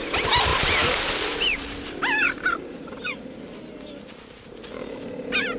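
Cheetahs chirping in short, high, rising-and-falling calls, mostly in the first few seconds and again near the end. A harsh hissing snarl comes about half a second in, over a steady low tone.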